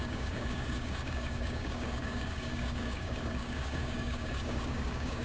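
Logan lathe running steadily, its chuck-mounted fly cutter taking an interrupted milling cut on round bar stock clamped in a vise on the cross slide.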